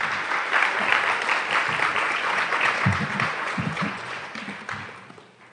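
Audience applauding, swelling quickly and then dying away over the last couple of seconds, with a few low thumps about two and a half and three and a half seconds in.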